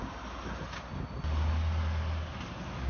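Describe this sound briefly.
Heavy trucks going through an intersection.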